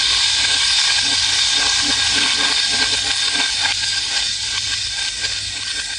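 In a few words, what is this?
hiss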